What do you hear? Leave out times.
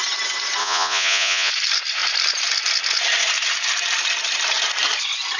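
Metal-stamping presses running, a steady mechanical noise with many sharp metallic clicks and clanks as steel parts for oil filters are pressed out.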